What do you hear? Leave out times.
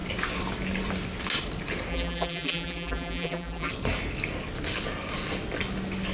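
Eating at a table: irregular clicks and clinks of fingers and food against ceramic plates and dishes, with chewing and lip smacks.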